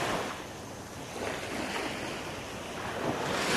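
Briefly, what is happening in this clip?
Small waves breaking and washing up a sandy beach: a steady hiss of surf that swells and falls away irregularly.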